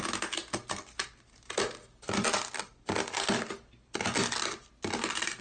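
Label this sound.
sand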